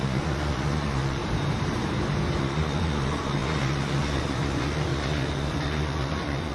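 Steady low rumble of distant city traffic, with no distinct events.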